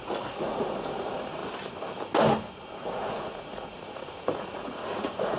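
A single short, loud thump about two seconds in, with a few faint knocks and rustles around it.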